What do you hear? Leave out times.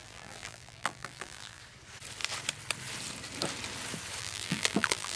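Scattered light clicks and taps of hands and food working in steel bowls and trays while chicken is coated in flour and egg.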